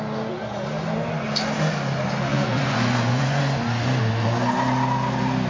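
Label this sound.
race car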